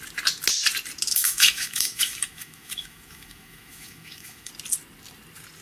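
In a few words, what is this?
slime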